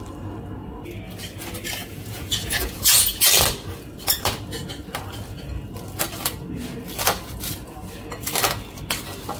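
Plastic cling film being pulled from its roll and stretched over a glass bowl: two loud crackly bursts about three seconds in, then lighter crinkles and clicks as the film is pressed onto the rim.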